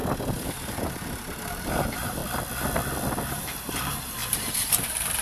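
JCB 3DX backhoe loader's diesel engine running with a steady low drone as the machine works its loader bucket, with scattered knocks and rattles over it.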